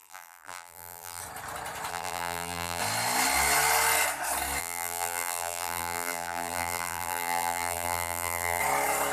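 Luna TFR+ 49cc two-stroke moped engine being pedal-started: it catches about two and a half seconds in, its pitch rising, and is then revved up and down.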